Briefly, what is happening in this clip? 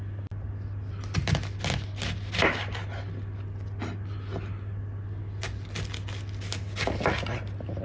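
Kitchen knife slicing red onion and tomatoes on a wooden chopping board: sharp knocks of the blade against the board in short runs, a few strikes much louder than the rest. A steady low hum runs underneath.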